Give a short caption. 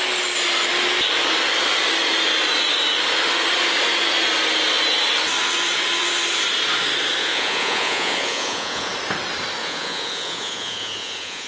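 Angle grinder with an abrasive disc grinding the steel of a forged knife blade, its motor whine wavering as the disc is pressed onto the blade.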